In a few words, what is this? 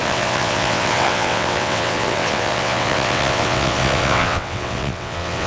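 water spray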